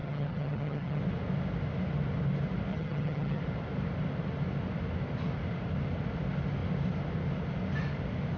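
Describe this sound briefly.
Steady low rumble of a regional express train carriage heard from inside as the train runs slowly along the track, with a couple of faint clicks.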